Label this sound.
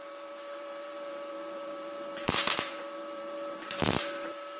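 MIG welder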